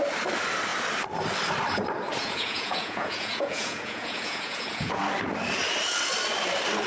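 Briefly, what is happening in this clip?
Pine boards and cut wooden pieces set down and slid around on a wooden workbench: several sharp wood-on-wood knocks and some scraping over a steady hissing background.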